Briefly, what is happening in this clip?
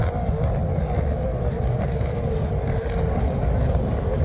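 V8 Supercars race cars going past at full speed.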